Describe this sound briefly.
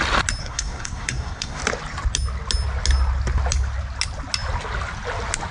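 Hatchet chopping a small piece of wood into kindling.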